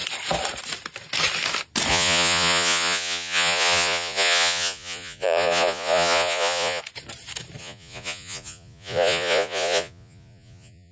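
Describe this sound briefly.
Kraft paper and cardboard crinkling and rustling in irregular bursts with short pauses, as items are pressed into a cardboard shipping box lined with honeycomb kraft packing paper.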